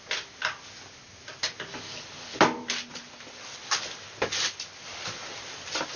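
Irregular metal clicks and knocks from hand work on a milling machine's slotting set-up and carriage handwheel, with the spindle stopped. The loudest, a clank about two and a half seconds in, rings briefly.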